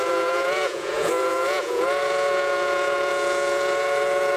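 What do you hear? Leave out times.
Coal-fired steam locomotive's whistle played as a tune: a loud chord of several notes held long over a steam hiss. Several times the notes dip and swoop briefly as the cord is eased and pulled again.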